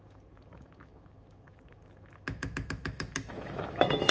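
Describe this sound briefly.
A pot of creamy salmon soup (lohikeitto) simmering on the stove, with a steady bubbling hiss and scattered pops.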